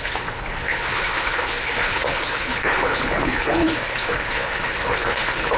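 Chopped onion and garlic sizzling as they fry in a large aluminium pot, stirred with a wooden spoon that scrapes and clicks against the metal. A sharp knock comes about two and a half seconds in.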